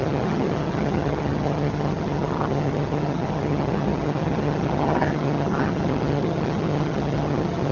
Zenkino (Зенькино) Village, Moscow district, Russian Federation. - Toads in a swamp #9
Near the village there is a swamp that hidden in the tall grass. Toads call on a background of a distant busy road.
Recorded with the XY misc of Zoom H5 recorder by hand.
Центральный федеральный округ, Россия, May 2020